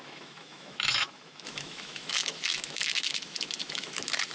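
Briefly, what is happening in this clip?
Small hard objects clinking and rattling as camping gear is handled.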